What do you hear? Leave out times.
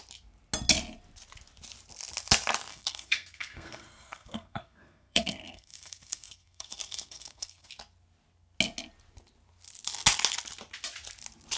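Ice cubes cracking and popping loose as a light blue ice cube tray is twisted and pressed, a run of irregular snaps and crackles with short pauses, and freed cubes clinking into a glass tumbler.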